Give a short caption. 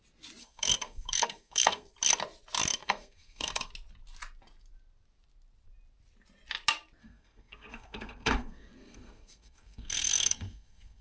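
Socket ratchet wrench clicking in quick runs of strokes as a bolt is turned, with clinks of metal tools and parts in between.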